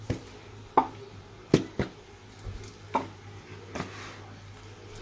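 Pieces of raw bone-in meat being dropped one by one into a plastic bowl, landing as about six soft thuds over four seconds.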